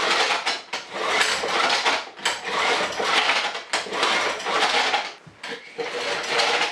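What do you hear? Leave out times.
Clicks and clinks of tools and engine parts being put back together.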